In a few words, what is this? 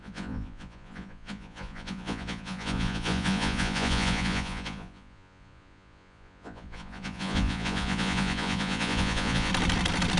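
sewing machine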